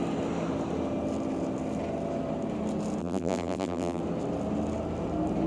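Heuliez GX 137L city bus heard from inside the cabin: a steady engine and drivetrain hum with a few low tones. A louder tone comes in near the end.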